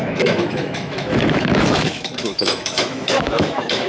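A rapid mechanical clicking rattle, loudest for about a second near the middle, among scattered sharp clicks and knocks.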